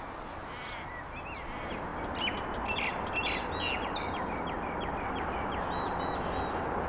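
Several birds calling with many short, repeated calls and chirps, busiest in the middle, over a steady rushing background.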